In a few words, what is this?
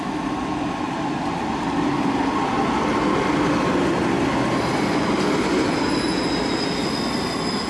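tram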